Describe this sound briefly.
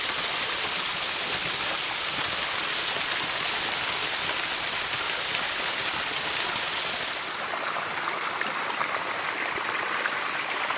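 Water running steadily: a small waterfall splashing down a rock face.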